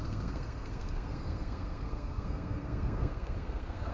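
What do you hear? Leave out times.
Motorcycle running steadily at riding speed: a continuous low engine rumble mixed with road and wind noise.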